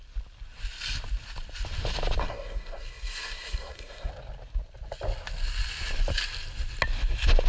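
Footsteps crunching and rustling through dry fallen leaves, a step about every second, over a steady low rumble, with two sharp knocks near the end.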